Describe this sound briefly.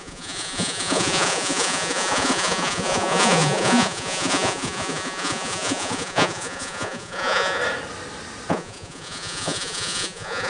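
A man breathing audibly in several distinct breaths, with a longer stretch of rustling and a few small clicks as he handles a bag.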